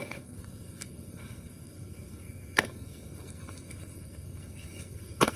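Muddy plastic toys knocking on a hard surface as they are picked up and set down: three short sharp clicks a few seconds apart, with a fainter one about a second in, over a faint steady hiss.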